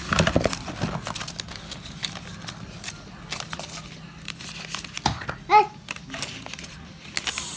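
Rustling and light taps of a small cardboard box and paper being picked up and turned over in the hands. A brief high chirp a little before six seconds, and a longer hissing rustle near the end.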